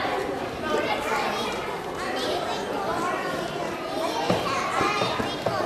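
Audience chatter in a large hall: many people, children among them, talking at once.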